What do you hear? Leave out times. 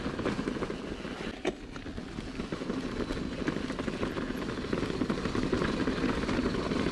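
Mountain bike rolling over a rough, stony trail: continuous crunching tyre noise and crackly rattling of the bike.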